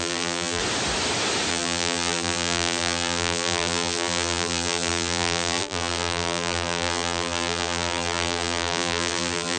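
Rain-swollen mountain stream rushing hard over a rocky cascade, a steady wash of white water. The sound breaks off for a split second about five and a half seconds in, then runs on unchanged.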